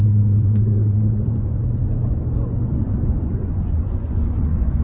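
Car engine and road noise heard inside the cabin: a steady low hum over rumble, the hum fading out about two to three seconds in.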